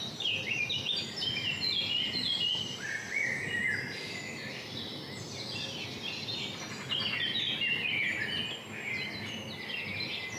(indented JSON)
{
  "title": "Méry-sur-Oise, France - Morning Birds at the entrance of the Quarry Hennocque",
  "date": "2015-01-07 05:34:00",
  "description": "Les oiseaux chantent à l'aube, Devant l'entrée des carrières abandonnées d'Hennocque.\nMorning Birds at the entrance of the Quarry Hennocque",
  "latitude": "49.07",
  "longitude": "2.20",
  "altitude": "48",
  "timezone": "GMT+1"
}